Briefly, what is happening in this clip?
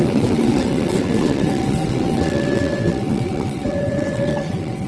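Passenger coaches of the Mutiara Selatan train rolling past, a steady rumble of wheels on rail.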